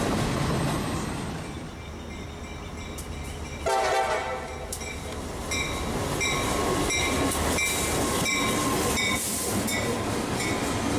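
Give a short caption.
Freight train cars rolling past with a steady rumble and wheel clatter over the rail joints.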